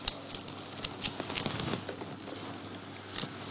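Trading cards and a foil booster-pack wrapper being handled: a run of light clicks and crinkles, sharpest about half a second in, then quieter.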